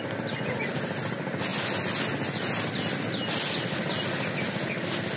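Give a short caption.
A bird chirping over and over in short, high, downward-flicking notes, over a steady outdoor hiss. Scattered rustling and handling noise from a cloth sack being worked by hand.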